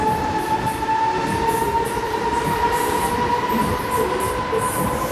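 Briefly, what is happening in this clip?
Huss Break Dancer fairground ride running: a steady rumble and rattle of its spinning cars and turntable, over which a whine rises slowly in pitch.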